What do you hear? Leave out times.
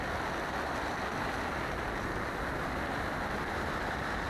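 Steady rushing wind and airframe noise on the microphone of a keychain camera riding on a Sky Surfer RC foam glider in flight.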